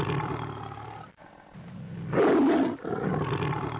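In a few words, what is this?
lion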